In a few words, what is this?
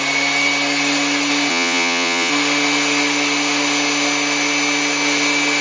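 thickness planer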